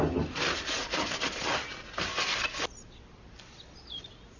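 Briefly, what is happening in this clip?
Degreaser sprayed in three hissing bursts.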